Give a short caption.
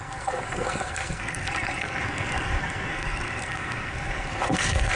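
Water sloshing and lapping around a small wooden outrigger canoe being paddled.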